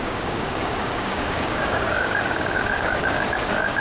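Steady hiss of rain falling on woodland, slowly building, with a high, rapidly pulsing animal call joining in about halfway through.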